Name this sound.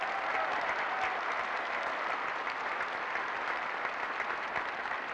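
crowd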